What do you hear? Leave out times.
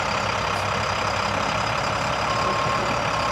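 A diesel truck engine runs steadily.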